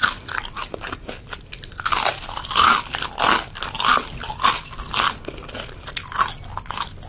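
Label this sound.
eating crunchy food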